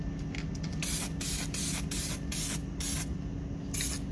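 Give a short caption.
Aerosol spray can hissing in many short bursts.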